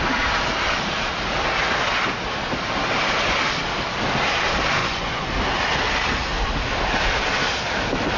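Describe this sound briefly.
BR Standard Class 5 4-6-0 no. 73156, a two-cylinder steam locomotive, pulling away with a train. Its exhaust beats chuff over a constant hiss of steam from the open cylinder drain cocks. The beats grow more distinct as it approaches.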